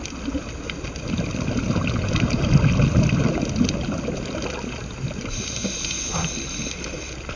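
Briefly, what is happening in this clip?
Muffled underwater water noise heard through a camera housing just below the surface.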